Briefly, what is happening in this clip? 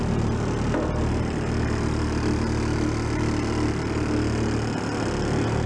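1937 Sears Waterwitch 2.5 hp two-stroke outboard motor running steadily at one speed, under way driving a small boat.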